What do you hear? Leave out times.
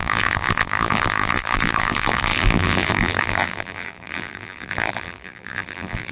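Wind rushing over the microphone of a camera strapped to a running dog's back, with rapid knocking and rattling from its strides.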